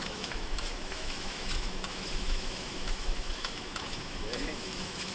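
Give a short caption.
Fried rice sizzling on a hot steel hibachi griddle while a metal spatula scrapes and taps against the plate in quick irregular clicks.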